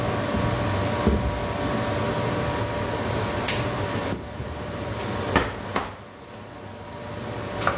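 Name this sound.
kitchen appliance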